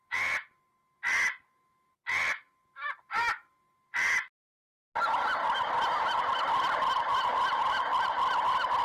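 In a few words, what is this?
bird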